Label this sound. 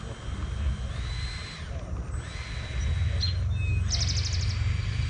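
bird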